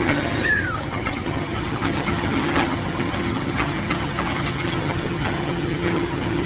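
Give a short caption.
Hyundai 210 crawler excavator's diesel engine running steadily while its bucket pushes and drags crushed rock, with rocks clattering and scraping.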